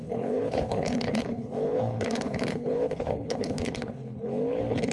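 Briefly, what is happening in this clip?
Audi RS6 C8's twin-turbo V8 revving hard again and again through a loud tuned exhaust. Each rev rises and falls, with sharp crackles and pops as it drops back.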